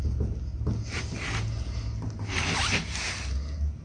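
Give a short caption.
Fingers rubbing and tapping on the plastic bezel of a Philips LCD TV: scratchy, zipper-like rubbing in short bursts.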